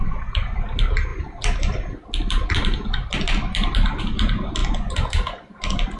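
Typing on a computer keyboard: quick, uneven keystrokes with two short pauses, over a low hum.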